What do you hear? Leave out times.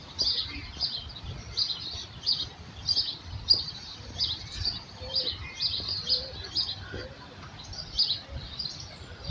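Small birds chirping in a steady chorus of many short, high calls.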